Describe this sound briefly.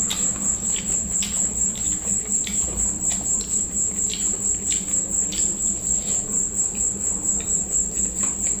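Steady high-pitched insect trill, pulsing rapidly and without a break, with a low hum beneath it. Faint scattered clicks and smacks from fingers mixing rice and from chewing.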